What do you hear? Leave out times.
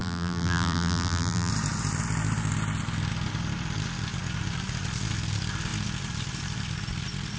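Honda HRS536 walk-behind rotary mower's four-stroke engine running steadily while it mows grass.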